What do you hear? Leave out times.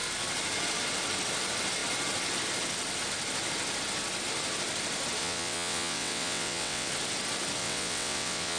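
Jaguar V12 engine idling steadily and smoothly, with no odd whooshing noise at idle.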